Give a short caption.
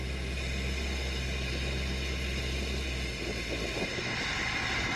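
A 6.0-litre LS V8 (L96) in a 1964 Ford F100, running steadily as the truck drives slowly. It is heard from the hood, right beside the open air filter on the intake.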